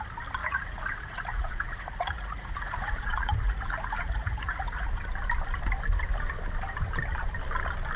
Klondike Park, Augusta, Missouri, USA - Klondike Park Lake
Hydrophone recording of Klondike Park Lake
Missouri, United States, 6 September 2021, 14:24